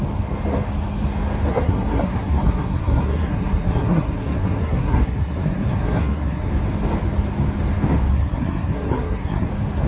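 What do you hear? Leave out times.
JR 211 series electric train running steadily on the rails.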